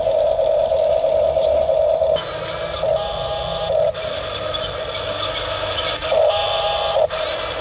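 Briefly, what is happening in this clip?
A toy RC bulldozer's small electric drive motors and gearboxes whine steadily as its tracks push it into a pile of gravelly soil.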